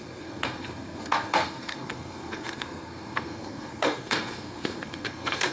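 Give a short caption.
Plastic pry tool working along the seam of a laptop's plastic case.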